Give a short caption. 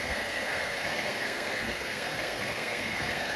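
Hand-held hair dryer blow-drying wet hair: a steady blowing noise with a faint high whine from its motor.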